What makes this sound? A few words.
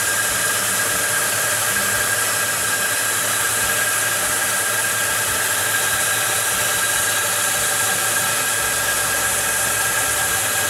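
belt polishing machine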